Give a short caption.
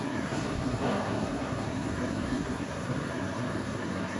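Automatic high-frequency welding and cutting machine running.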